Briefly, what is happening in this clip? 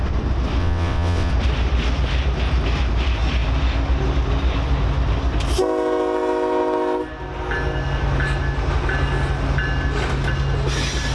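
Freight train with BNSF diesel locomotives passing close by, its engines and wheels giving a steady low rumble. A locomotive horn sounds the grade-crossing pattern over it: two long blasts, a short one.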